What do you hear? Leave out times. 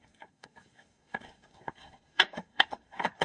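Toyota FJ Cruiser lower control arm ball joint worked back and forth by hand, clicking and clacking in several bursts of rapid clicks with pauses between. This is the abnormal noise of a ball joint whose rubber dust boot is torn.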